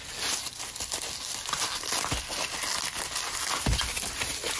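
Plastic bubble wrap crinkling and rustling as it is torn open by hand, with irregular crackles and a few sharper rips.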